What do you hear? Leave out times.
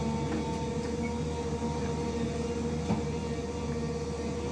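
SANY 210 crawler excavator's diesel engine running steadily under working load, with a steady whine over the engine's low hum.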